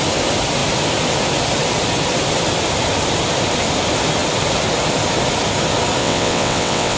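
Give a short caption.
Steady rushing of water falling over a dam's stepped weir.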